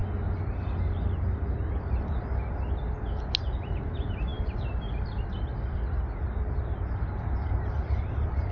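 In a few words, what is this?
pocket knife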